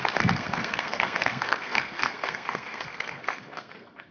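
Audience applauding, the clapping thinning out and dying away over the last second or so.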